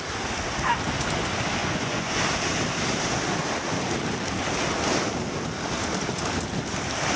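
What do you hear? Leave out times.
Small waves washing onto a beach, with wind buffeting the microphone.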